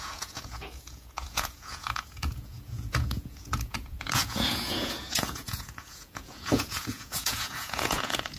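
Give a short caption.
Stiff tarpaulin fabric being folded, flexed and pulled by hand, crackling and rustling in irregular bursts as a cured liquid patch on it is put to the test.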